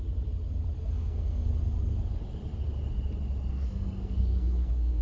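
Bus engine and road noise heard from inside the bus's cabin as it drives along a wet road: a steady low rumble.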